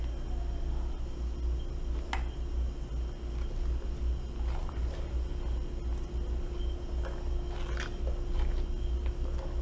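A long plastic spoon stirring a thick, lumpy soap paste in a glass pot, with a few sharp clicks of the spoon against the glass, over a steady low hum.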